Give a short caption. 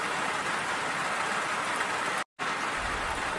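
Steady rain falling.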